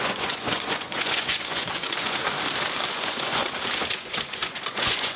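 Tissue paper and a plastic bag crinkling and rustling as they are handled and pulled out of a shipping box: a steady crackle of many small crinkles.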